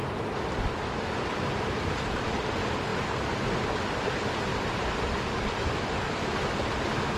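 Mountain river rushing steadily over rocks in whitewater rapids.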